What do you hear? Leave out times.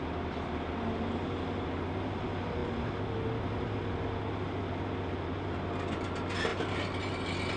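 Diesel engines of a Liebherr R950 SME crawler excavator and a Volvo articulated dump truck running steadily as the excavator dumps soil and stones into the truck's body, with scattered knocks of stones landing in the bed.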